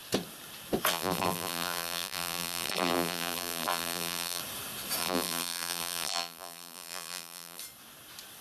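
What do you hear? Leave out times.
Hand tools working nuts, bolts and plates on a miniature steam locomotive's metal frame during strip-down: scattered sharp metal clicks, clinks and knocks.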